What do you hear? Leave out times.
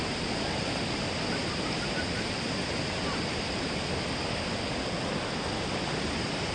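Shallow stream water rushing over flat rock slabs and down a small waterfall cascade: a steady, even rush of water.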